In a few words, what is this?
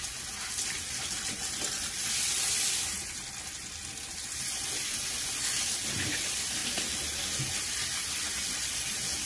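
water tap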